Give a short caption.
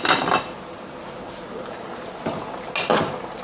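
Dishes and metal utensils being handled: about a dozen sharp clinks and clatters at irregular intervals, each with a short bright ring.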